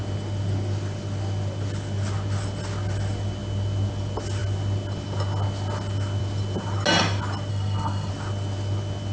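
Hands kneading soft cocoa cake dough, with faint rubbing over a steady low hum. About seven seconds in, a single sharp clink of a utensil against a dish rings out briefly.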